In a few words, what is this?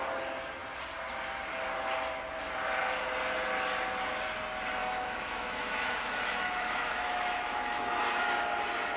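engine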